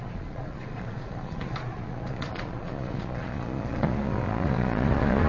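A motor vehicle's engine on the road, growing steadily louder from about four seconds in as it approaches. Before it, a low steady background with a few light clicks.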